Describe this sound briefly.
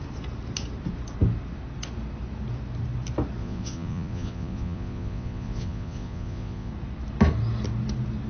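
Straightened steel paperclip wire being wound around a thin metal mandrel with pliers: faint, scattered small metallic clicks and scrapes of wire on rod and pliers.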